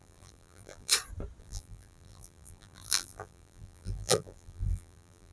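Shirt fabric being folded and smoothed by hand on a sewing machine table: a handful of short, soft rustles and light taps, scattered through.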